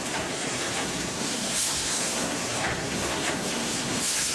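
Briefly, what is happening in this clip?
Kenwei vertical bagging machine running through its packing cycle.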